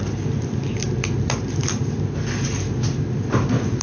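Shopkins toy packaging being opened: scattered sharp clicks and crackles of plastic, several in quick succession near the end.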